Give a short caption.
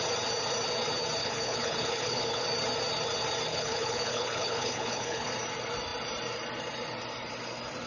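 Small horizontal metal-cutting band saw running, its blade cutting down through a length of steel railroad rail.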